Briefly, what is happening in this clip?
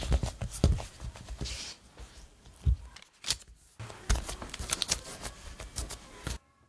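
Hands handling soft dough on a silicone mat, with scattered taps and clicks.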